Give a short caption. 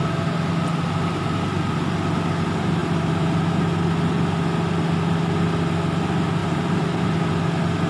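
Truck-mounted Hup Soon telescopic boom lift running steadily: the truck's engine drives the hydraulics while the boom lowers the work basket, a constant hum with a few held tones that shift a little.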